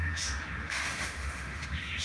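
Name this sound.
birds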